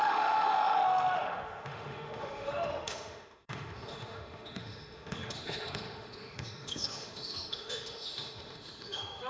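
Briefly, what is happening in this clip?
Basketball game sounds in a gym: the ball bouncing on the hardwood floor amid players' calls and shouts.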